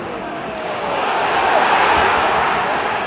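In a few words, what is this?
crowd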